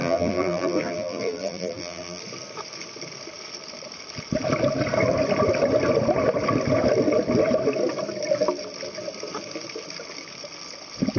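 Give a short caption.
Scuba diver's regulator breathing underwater.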